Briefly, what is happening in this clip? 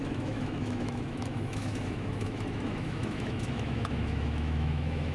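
Self-propelled forage harvester chopping maize, with its engine and chopper giving a steady drone and several steady whining tones.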